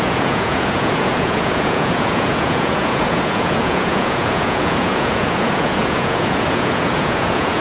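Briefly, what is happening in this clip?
Small river waterfall pouring over rocks, a steady, even rush of water that does not change.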